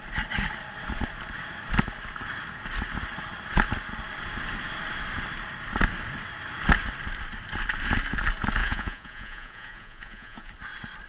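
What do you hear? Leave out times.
Mountain bike riding fast down a dirt singletrack: tyres rolling and crunching over dirt and gravel, with frequent sharp clatters and knocks from the bike over rough ground, and a steady rushing noise underneath.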